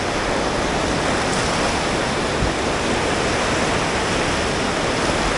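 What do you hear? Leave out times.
Small Black Sea waves breaking and washing up a sandy beach: a steady hiss of surf that swells slightly as each wave comes in.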